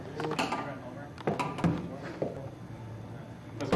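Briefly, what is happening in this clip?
Several sharp knocks and bangs echo off hard hallway walls during a bat-and-ball game in play.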